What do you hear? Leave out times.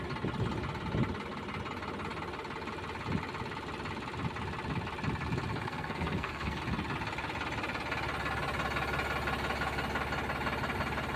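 Sonalika DI-50 tractor's diesel engine running steadily while working a front-end loader with its bucket raised high.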